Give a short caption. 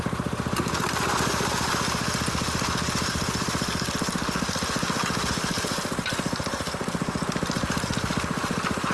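Small gasoline water-pump engine feeding a high banker, running steadily at a constant speed.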